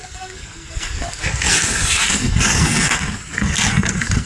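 White smoke firework cylinder (Shogun 10 Minute White Smoke) hissing as it burns and pours out smoke. The hiss is faint for the first second, then surges and fades unevenly, over a low rumble of wind on the microphone.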